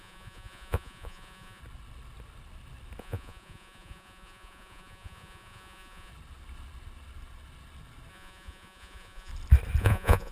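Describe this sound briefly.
Outboard-powered catamaran fishing boat under way at sea: a steady low engine drone with water rushing along the hull, broken by several loud rushes of noise.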